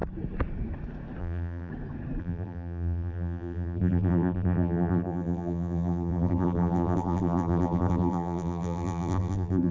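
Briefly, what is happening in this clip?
Muffled underwater rumble picked up by a camera below the surface.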